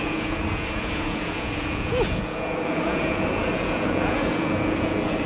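Chairlift station machinery running: a steady mechanical hum with a few even tones held throughout, from the lift's drive and overhead bullwheel as the chairs come in.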